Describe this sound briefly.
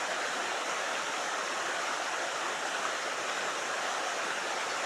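Creek water rushing in a steady, dense hiss.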